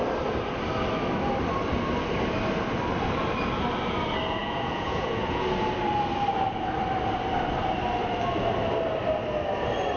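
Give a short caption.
JR West 321 series electric multiple unit pulling into the platform, its wheels running on the rails.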